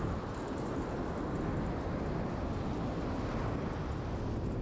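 Steady rushing noise of wind on the microphone mixed with ocean surf.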